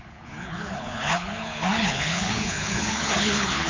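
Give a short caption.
Motocross dirt bike engines revving hard, several at once, their pitch climbing and dropping again and again as the bikes accelerate and shift gears.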